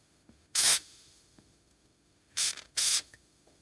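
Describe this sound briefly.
Aerosol can of white lithium grease sprayed through its straw onto a squeaky door hinge in four short hissing bursts, the last two close together.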